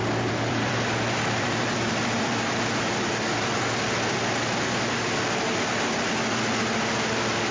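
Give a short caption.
Cummins NTA-855-G3 diesel engine of a 350 kW standby generator set running steadily, a constant drone with a steady low hum and a broad rush of fan and exhaust noise.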